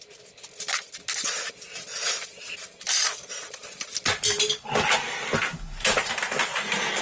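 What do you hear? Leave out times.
Broken concrete chips and gravel scraped up by gloved hands, clattering in a rapid, irregular run of clicks and small knocks.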